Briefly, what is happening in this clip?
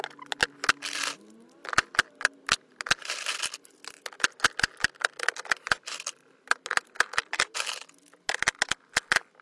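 Lipstick and lip gloss cases clicking and clattering against each other and against a plastic grid organizer as they are dropped into its cells, a rapid irregular run of small sharp clicks and knocks.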